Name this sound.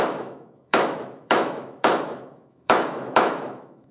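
pistol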